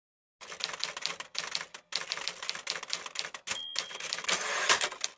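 Typewriter keys clacking in a quick, uneven run that starts about half a second in, with a brief high ding a little past the middle.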